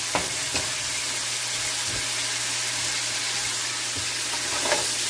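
Red ají chili and garlic paste sizzling steadily in a nonstick frying pan while a silicone spatula stirs it, with a few soft taps of the spatula against the pan.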